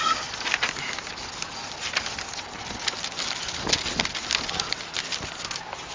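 A drawing tool scratching and tapping on paper: irregular scrapes and clicks over a steady hiss, with a denser run of quick clicks near the end.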